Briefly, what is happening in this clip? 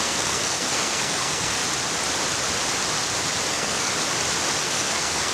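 Small waterfall and rapids: water pouring over rock ledges and rushing over a stony streambed, a steady, even rush of water.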